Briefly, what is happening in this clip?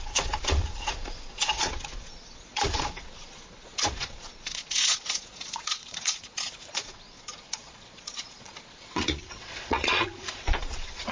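Fresh bamboo shoots being peeled, their papery husk sheaths torn and stripped off over a woven bamboo tray: repeated crackling tears, snaps and rustles coming in clusters.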